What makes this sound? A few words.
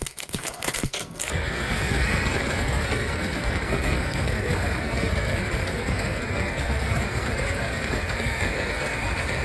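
firework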